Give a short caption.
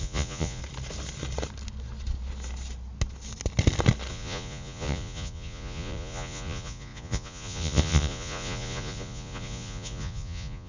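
Hard-set blocks of black iron oxide powder being crushed: continuous crunchy crackling and crumbling, with a few louder sharp snaps along the way.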